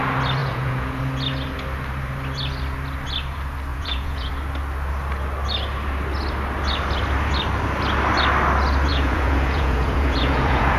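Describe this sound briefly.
Battery-electric hydraulic power unit of a JLG E300AJP articulating boom lift humming while the boom and jib are moved.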